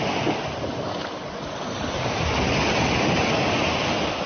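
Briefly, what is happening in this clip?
Small sea waves breaking and washing up a sand beach.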